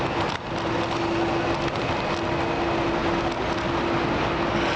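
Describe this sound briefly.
Wind and road noise on the camera of a moving bicycle, with city car traffic around it and a steady mid-pitched hum running through.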